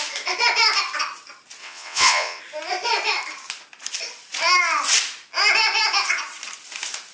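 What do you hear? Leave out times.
Baby laughing in repeated fits, each set off by paper being torn in front of him.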